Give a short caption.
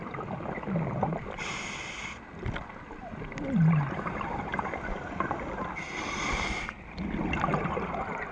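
Scuba divers breathing through their regulators underwater, picked up through a GoPro's housing.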